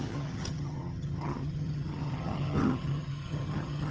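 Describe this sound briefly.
Dirt bike engine revving up and dropping back again and again as the rider accelerates, shifts and brakes around the track, with wind rushing over the microphone.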